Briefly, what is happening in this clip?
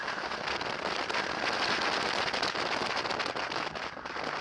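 A car's tyres on a concrete hall floor.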